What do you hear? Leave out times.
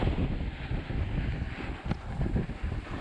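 Wind rushing over a GoPro's microphone while snowboarding, mixed with the scrape of snowboard edges over cut-up piste snow.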